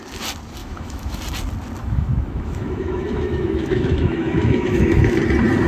Sound effects > Vehicles
final bus 24
bus, finland